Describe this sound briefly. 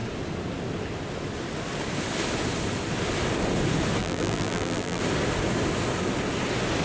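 Sea surf.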